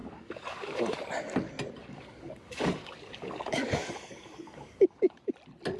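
Water splashing and sloshing beside a boat's hull as a hooked banjo shark (fiddler ray) is brought to the surface and scooped into a landing net. There are two louder splashes in the middle.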